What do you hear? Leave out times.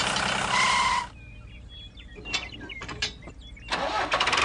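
Tractor engine running steadily.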